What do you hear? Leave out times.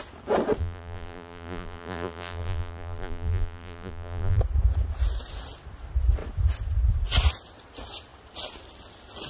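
Irregular rustling and scuffing of camping gear being handled: a cord tied around a tree trunk, a backpack and a nylon hammock stuff sack moved about, with footsteps in dry leaves.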